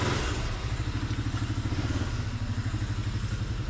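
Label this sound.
truck engine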